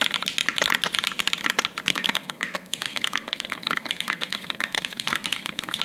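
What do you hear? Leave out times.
Continuous fast typing on a KFE CE tenkeyless mechanical keyboard with lubed, filmed Hyperglide MX Black linear switches in an aluminum plate and GMK keycaps: a dense stream of keystroke clacks.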